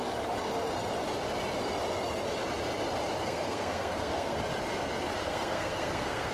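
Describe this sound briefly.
Freight train of double-deck car-carrier wagons rolling past close at speed: a steady, loud rumble with wheels clicking over rail joints.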